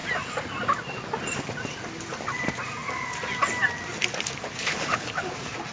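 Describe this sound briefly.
Chickens clucking faintly.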